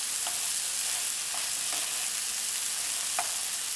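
Cubed eggplant and summer squash sizzling in olive oil in a sauté pan, with a steady hiss. A wooden spoon stirs them, knocking against the pan now and then, most sharply about three and a half seconds in.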